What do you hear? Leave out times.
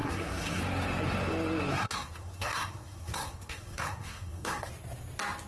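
A hatchet chopping a block of wood held on a stump.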